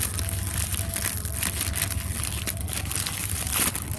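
Plastic ice cream bar wrapper crinkling as it is handled, a dense run of irregular crackles.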